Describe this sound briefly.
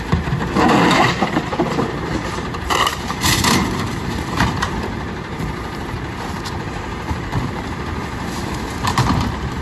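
Front-loading garbage truck idling, with clattering knocks as carts and boxes are emptied into its front-mounted container.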